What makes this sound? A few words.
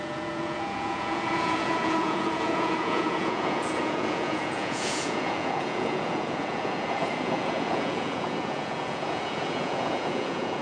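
passenger train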